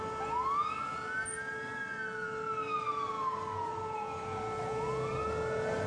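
Fire engine siren wailing in a slow rise and fall: it climbs, sinks back over about three seconds and starts to climb again. A steady tone and the low running of a truck engine sound underneath.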